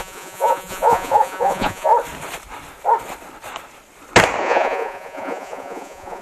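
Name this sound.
dogs and rifle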